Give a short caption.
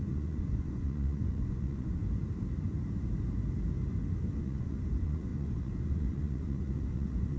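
Steady low rumble of engine and airflow noise inside the cabin of a Boeing 737-800 with CFM56-7B engines, heard from a window seat over the wing during the approach with flaps extended. A faint steady high tone runs above the rumble.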